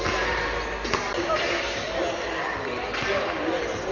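Basketballs bouncing on a hardwood court, with a sharp bounce about a second in, over indistinct voices echoing in a large arena.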